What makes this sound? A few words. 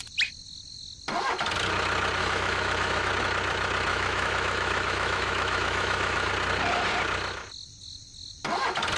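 tractor engine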